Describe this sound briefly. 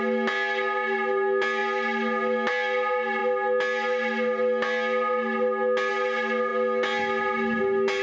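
Large bronze church bell swinging high under an electric motor drive, rung a distesa. Its clapper strikes in a steady, even rhythm and each stroke rings on into the next, with a strong low hum under the higher partials.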